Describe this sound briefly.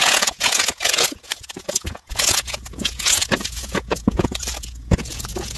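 Scissors cutting through sheets of coloured paper.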